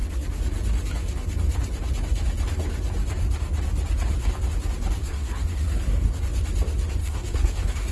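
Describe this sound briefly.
Fingers vigorously scrubbing shampoo lather into wet hair and scalp: a continuous rubbing and squishing of foam, steady throughout, over a steady low rumble.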